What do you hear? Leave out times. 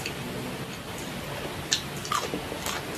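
Close-miked mouth sounds of a person drinking juice from a glass mug and eating: sips and swallows, chewing, and scattered small sharp clicks.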